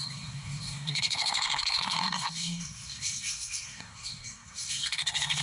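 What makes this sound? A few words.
parrot chick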